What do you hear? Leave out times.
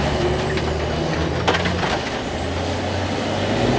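School bus engines revving up and down under load as the buses push and shove against each other.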